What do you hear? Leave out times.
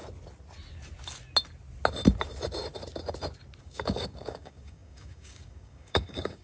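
Red clay bricks being set and shifted by hand on a bed of crushed gravel: gritty scraping of brick on gravel, broken by sharp clinks and knocks of brick on stone and brick on brick.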